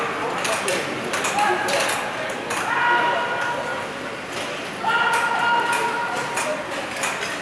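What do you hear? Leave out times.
Voices in a large, echoing rink hall, from spectators or a public-address announcer, with many short sharp clicks scattered through.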